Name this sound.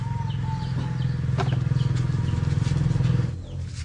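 rooster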